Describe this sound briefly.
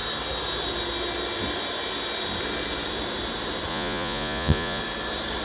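Eufy X8 Pro robot vacuum running its roller-brush self-cleaning cycle on its dock: a steady motor and fan whir.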